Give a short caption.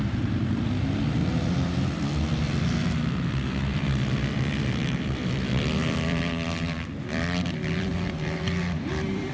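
Engines of several racing quads (ATVs) revving together over a dirt track, their pitches rising and falling as they speed up and back off.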